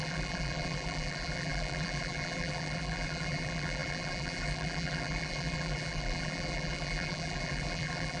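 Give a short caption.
Steady low mechanical hum with a rushing noise underneath, from the fish tank's water circulation and pumps.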